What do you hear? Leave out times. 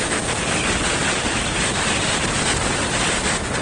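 Wind rushing over the microphone of a moving motorcycle, a loud steady roar of air with no break.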